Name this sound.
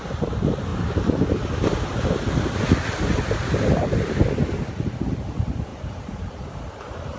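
wind and surf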